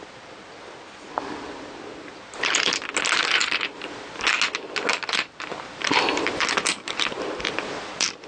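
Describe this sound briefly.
Small glass nail polish bottles clinking and knocking against each other as a hand rummages through a heap of them.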